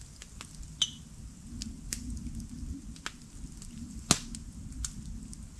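Wood campfire crackling: irregular sharp pops and snaps, the loudest about four seconds in, over a low rumble.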